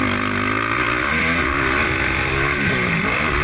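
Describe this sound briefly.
Sport quad ATV engine being raced hard, revving up and dropping back again and again as the rider works the throttle and gears.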